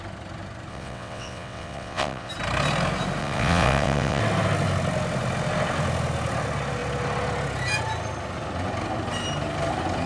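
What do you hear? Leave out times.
Massey Ferguson tractor's diesel engine working under load while pulling a duck-foot tine cultivator through the soil.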